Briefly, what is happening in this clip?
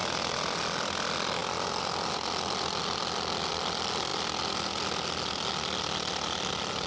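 Motorcycle engine running while riding down a street, its pitch shifting gradually, mixed with wind rush on the microphone.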